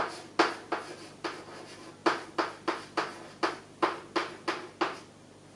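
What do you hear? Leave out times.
Chalk writing Chinese characters on a blackboard.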